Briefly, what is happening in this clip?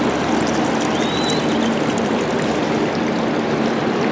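Steady rush of fast-running water, with a few faint high chirps.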